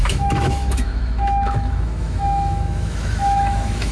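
2017 Honda Pilot's 3.5-litre V6 just started, swelling briefly at the start and then idling steadily, heard from inside the cabin. Over it a dashboard warning chime beeps four times, about once a second.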